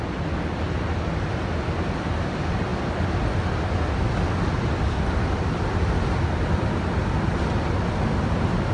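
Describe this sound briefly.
Rubber-tyred Montreal Metro train running, heard from inside the car: a steady rumble and hiss that slowly grows louder as the train pulls away and picks up speed.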